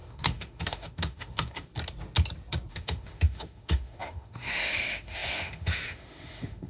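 Pages and a plastic sheet protector being worked onto the plastic discs of a disc-bound planner: a run of light, irregular clicks and taps, with two brief papery rustles about four and a half and five and a half seconds in.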